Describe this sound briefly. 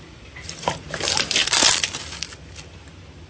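Hands pressing and squishing slime, giving irregular sharp clicking pops.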